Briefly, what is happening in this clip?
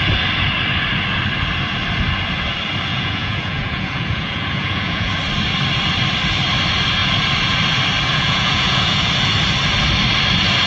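Embraer regional jet's turbofan engines running, a steady jet whine over a low rumble that grows gradually louder as the aircraft moves.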